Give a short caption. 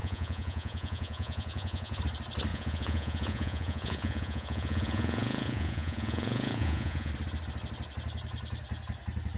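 Honda GL 160 cc single-cylinder four-stroke motorcycle engine running steadily on a chainsaw carburetor.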